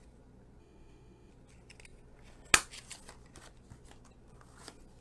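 A small handheld snowflake craft punch snapping through cardstock: one sharp click about three seconds in, with faint paper handling and small clicks around it.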